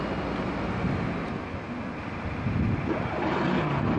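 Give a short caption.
Bristol Lodekka FS6G double-decker's Gardner six-cylinder diesel engine pulling away, mixed with the engines of other buses running in the same yard.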